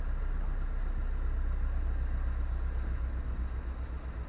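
Narrowboat's inboard engine running steadily at cruising pace, a loud, low drone, as the boat leaves a brick canal tunnel.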